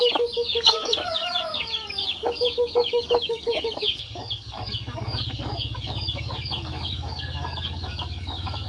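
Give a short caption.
Small chicks peeping constantly and rapidly, with a hen clucking in short runs of quick calls.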